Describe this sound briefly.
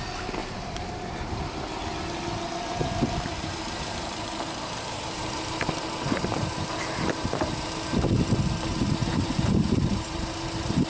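Subaru Impreza S-GT's turbocharged 2.0-litre flat-four (boxer) engine being started: a few faint clicks.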